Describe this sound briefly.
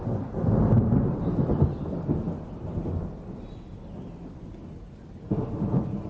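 Thunder rumbling over steady rainfall.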